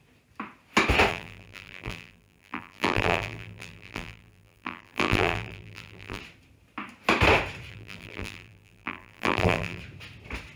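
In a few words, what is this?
tennis racket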